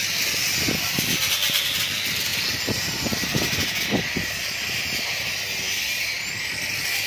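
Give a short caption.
A boat engine running steadily under a broad hiss of water and wind.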